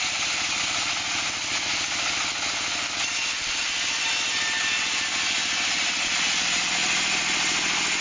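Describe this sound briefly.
Band sawmill running loud and steady.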